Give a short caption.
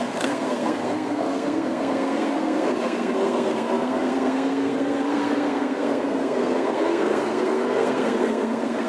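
A pack of BriSCA F1 stock cars' V8 engines racing, several engines running at once and rising and falling in pitch as the cars lift off and accelerate through the bends.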